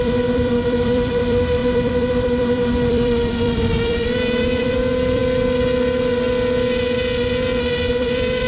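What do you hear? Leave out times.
Racing quadcopter's motors and propellers whining steadily right beside the on-board camera, the pitch wavering slightly as the throttle changes in flight.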